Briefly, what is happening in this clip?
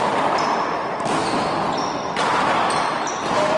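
Handball rally.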